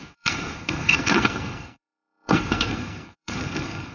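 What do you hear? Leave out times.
Sharp knocks and taps of food preparation: a knife striking a wooden chopping board, and items handled on a metal tray. They come in several short bursts, each broken off suddenly by dead silence.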